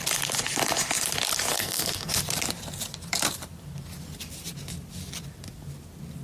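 An O-Pee-Chee hockey card pack wrapper being torn open, crinkling and crackling densely for about three seconds. One last crinkle follows shortly after.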